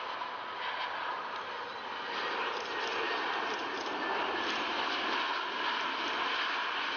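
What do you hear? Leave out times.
Jet engines of a British Airways Airbus A319 on touchdown and landing rollout.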